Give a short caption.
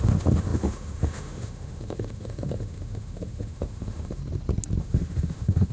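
A cutting board handled right against the microphone: quick runs of small taps and scrapes from fingers on its surface, with a deep, muffled rumble from the close handling. There are a few short pauses, and the last part is softer.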